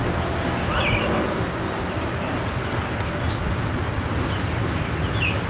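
Outdoor ambience with a steady low rumble and a few faint, short, high-pitched bird chirps scattered through it.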